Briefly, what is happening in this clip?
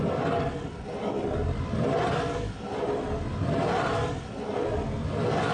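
Fingernails scratching in circles on the lid of a corrugated cardboard pizza box, a dry rasping scrape repeated in a steady rhythm of strokes that swell and fade with each circle.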